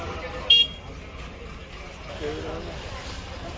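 Busy street-market background of traffic and crowd noise, with one very short, high-pitched horn toot about half a second in and faint voices later.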